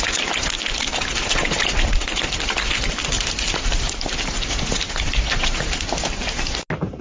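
Two cats licking and chewing at hanging treats, a rapid, irregular run of wet clicks and smacks that cuts off abruptly about six and a half seconds in.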